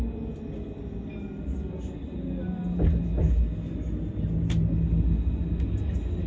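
Tram running, heard from inside the car: a steady low rumble of wheels on the rails with the hum of the electric drive, and a few sharp clicks around the middle.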